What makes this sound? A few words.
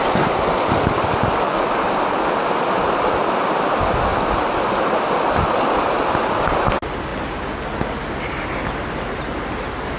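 river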